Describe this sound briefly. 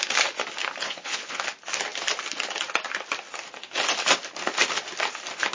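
A paper mailing envelope being crinkled and torn open by hand: continuous crackling rustle.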